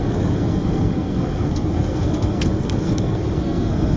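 Steady cabin noise of an Airbus A330-300 descending on approach: engine and airflow rumble heard inside the cabin from a window seat beside the wing. A few faint clicks about two to three seconds in.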